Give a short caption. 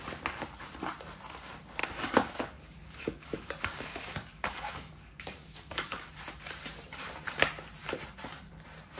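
Paper and cardboard packaging being torn by hand and crushed underfoot.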